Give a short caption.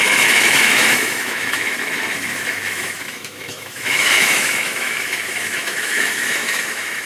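Model railway train running past on the track: a continuous rattle of wagon wheels over the rails with a steady high whine.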